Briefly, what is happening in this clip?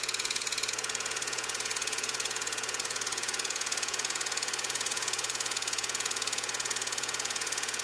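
Film projector running: a rapid, even clatter of the film-advance mechanism over a steady motor hum.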